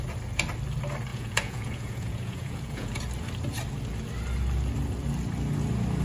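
Metal spoon clinking a few times against the rim and sides of a pan while stirring chicken soup, mostly in the first half, over a steady low rumble.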